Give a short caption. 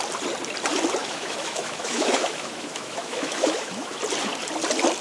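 Small lake waves lapping and splashing irregularly against stones at the shore.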